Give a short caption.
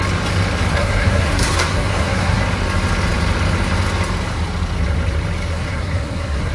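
Compact tractor's engine running steadily at low speed while the tractor is driven and backed into place.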